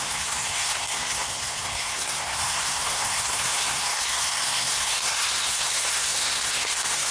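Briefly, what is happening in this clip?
Slices of raw beef searing in hot oil in a nonstick frying pan over high heat: a crackling sizzle that starts at once as the first slice goes in and grows louder as more slices are added.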